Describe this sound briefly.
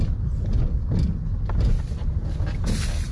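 Road noise and wind buffeting through an open side window of a moving car: a steady low rumble, with a few brief knocks and rustles.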